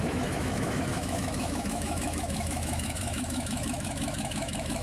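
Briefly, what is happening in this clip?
Engine of a custom Morris Minor convertible hot rod running at low speed as the car rolls slowly by, its exhaust pulsing steadily.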